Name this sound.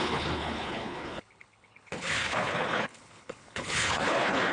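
armored vehicle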